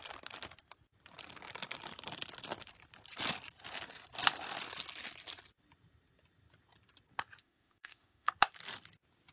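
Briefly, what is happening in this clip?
Thin clear plastic wrapper crinkling and tearing as it is pulled open around a plastic toy capsule.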